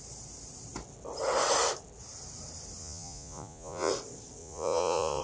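A person taking a hit from a cartridge vape pen and breathing the vapour in and out: several heavy breaths, the loudest about one and a half seconds in and two more near the end.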